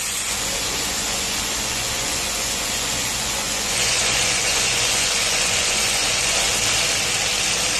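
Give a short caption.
Onion, tomato and green chilli masala in ghee with a little water, bubbling and sizzling in a nonstick pan.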